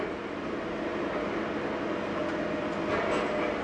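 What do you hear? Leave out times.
Truck running, heard from inside the cab.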